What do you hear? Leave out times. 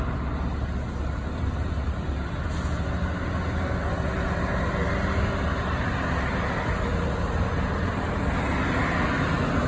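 Steady engine rumble and road-traffic noise, swelling a little now and then as cars pass.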